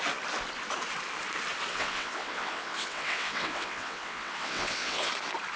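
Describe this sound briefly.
Steady rush of a small river's flowing water.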